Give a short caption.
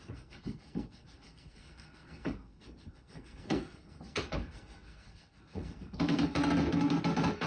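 Rubbing and scraping with a few light knocks scattered through.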